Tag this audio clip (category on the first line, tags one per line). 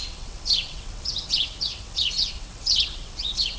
Sound effects > Animals
bird
birdcall
birds
birdsong
chirp
chirping